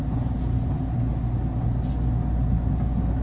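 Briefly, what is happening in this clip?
Steady low hum and rumble inside a Taiwan Railway EMU900 commuter train car, with several steady tones from the car's running equipment.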